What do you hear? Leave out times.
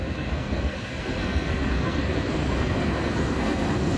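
Mixed freight cars (tank cars, gondolas, centerbeam flatcars) rolling past: a steady, loud rumble of steel wheels on rail, with repeated clickety-clack as the wheelsets cross rail joints.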